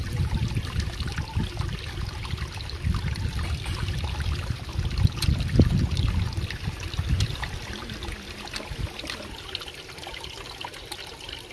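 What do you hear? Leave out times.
Water trickling steadily, with scattered small clicks.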